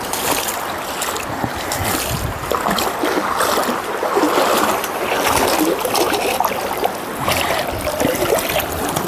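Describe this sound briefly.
Shallow river water splashing and sloshing around a man's legs as he wades and handles rocks, with scattered sharp clicks of stones knocking together.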